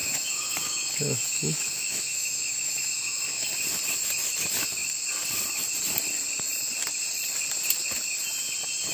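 Steady chorus of night insects, several high trilling tones sounding at once without a break.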